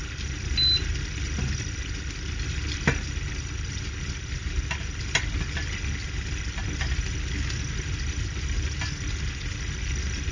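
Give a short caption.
Egg-coated bread frying in a pan with a steady sizzle, and a few short scrapes and taps of a plastic spatula against the pan as the bread is pressed and folded.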